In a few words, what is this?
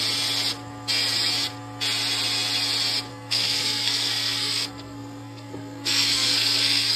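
sandblaster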